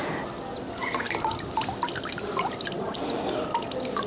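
Bitter orange juice dripping from a squeezed fruit half into a steel bowl of water: faint, irregular small drips starting about a second in.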